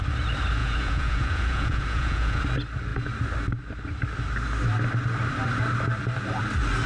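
Speedboat running fast across open water: engine and hull noise under heavy wind buffeting on the boat-mounted microphone, with a brief lull about two and a half to three and a half seconds in.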